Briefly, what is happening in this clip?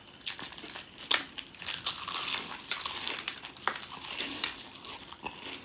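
Close-up sounds of someone eating whole breaded chicken wings by hand: irregular crunchy bites and chewing throughout.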